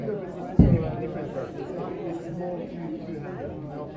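Several people talking at once in small groups, a steady chatter of overlapping voices. A single low thump sounds just under a second in, the loudest moment.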